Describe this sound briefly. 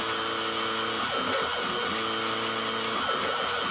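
CNC-converted mini mill running a drilling program in wood: the spindle motor runs with a steady whine, while the axis drive motors move in separate pitched buzzing runs.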